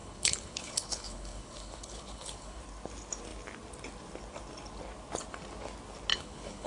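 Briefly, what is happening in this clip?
A person biting and chewing pan-fried chicken wings.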